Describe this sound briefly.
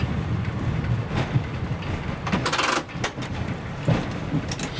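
Ferkeltaxe railbus (DR class 771/772) running along the track with a steady low drone.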